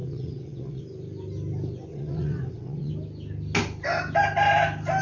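A rooster crowing once about four seconds in, a call in several parts whose last note falls away, just after a sharp click; a steady low hum runs underneath.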